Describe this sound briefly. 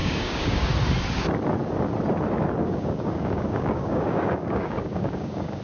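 Surf washing over and around shoreline rocks.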